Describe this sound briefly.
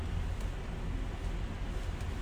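Semi-truck diesel engine running with a steady low rumble as the tractor backs toward a trailer to hook up.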